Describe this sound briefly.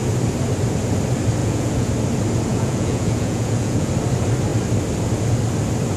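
Steady drone of a ship's machinery.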